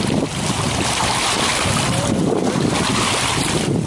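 Wind blowing across the microphone: a steady rush with choppy low rumbling.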